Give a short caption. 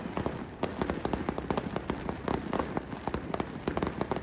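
Fireworks barrage.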